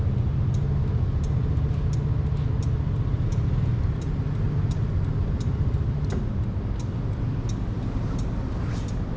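Motor scooter engine running steadily at low speed, with an even, sharp ticking about one and a half times a second.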